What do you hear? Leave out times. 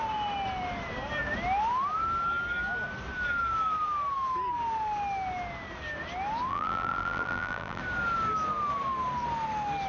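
Police car siren wailing.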